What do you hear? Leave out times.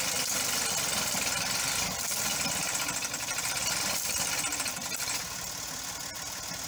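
Massey Ferguson 240 tractor's three-cylinder diesel engine running under load as it pushes into a thick bush, its note wavering slightly.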